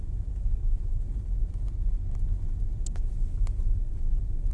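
Car driving slowly along a country lane, heard from inside the cabin: a steady low rumble of engine and tyres. A couple of short sharp clicks come about three seconds in and again shortly after.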